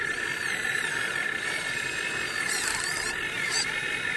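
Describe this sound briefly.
Electric gear motors of a Huina 1580 RC excavator running as the arm and bucket dig into sand, a steady high whine of several tones, with a higher hiss cutting in and out several times.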